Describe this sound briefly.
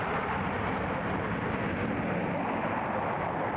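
F-35A Lightning II's Pratt & Whitney F135 afterburning turbofan giving a steady, loud jet roar at full power with the afterburner lit as the jet climbs steeply away.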